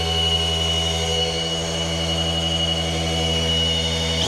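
Electric drill spinning the small-block V8's oil pump to prime the oil system, a steady whine that steps up in pitch near the end as the drill speeds up; the pump is pushing oil up to the lifters and rocker arms before first start.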